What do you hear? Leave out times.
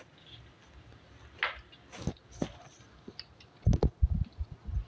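Scattered light clicks and rustles of pet hedgehogs moving about on paper flyers in a plastic basket.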